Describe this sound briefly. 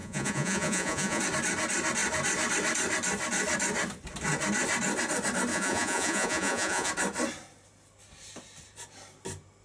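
Hand bow saw cutting a thick wooden bass guitar body blank, in steady back-and-forth strokes.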